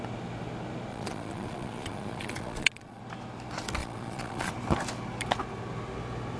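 Yearbook pages being handled and turned: scattered sharp clicks and paper rustles, the loudest a sharp click about two and a half seconds in, over a steady low hum.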